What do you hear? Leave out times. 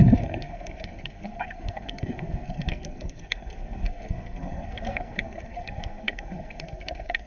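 Underwater ambience picked up by a submerged camera in shallow sea water: a steady watery hiss with scattered sharp clicks.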